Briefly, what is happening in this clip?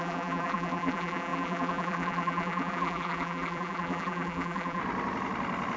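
Boat engines idling steadily in a harbour.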